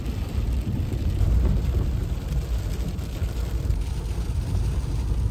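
Rain pelting the windshield and roof of a truck driving a gravel road, over a loud, steady low rumble of the vehicle and road.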